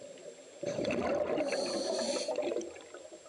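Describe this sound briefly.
Scuba diver breathing through a regulator underwater.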